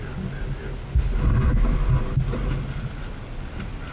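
A plastic bag being handled on a wooden table: rustling and a run of dull thumps, loudest in the middle, with one sharper knock about two and a half seconds in.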